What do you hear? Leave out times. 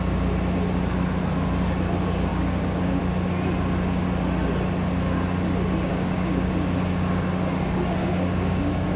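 Taiwan Railways DR3100 diesel multiple unit standing with its underfloor diesel engines idling: a steady low drone.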